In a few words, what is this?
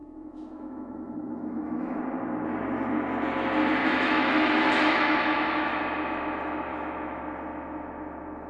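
gong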